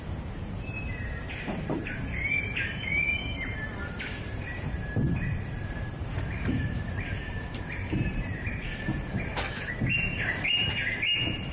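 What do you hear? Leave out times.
Tropical forest ambience: birds calling in clusters of short repeated chirping notes over a steady high-pitched insect drone.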